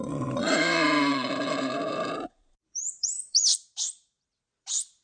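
A loud, long animal call with a wavering pitch cuts off suddenly about two seconds in. It is followed by a string of short, very high squeaks and chirps.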